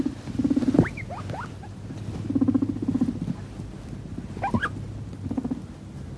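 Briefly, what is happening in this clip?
Two guinea pig boars rumbling at each other in about five short bouts of low, fast-pulsed buzzing.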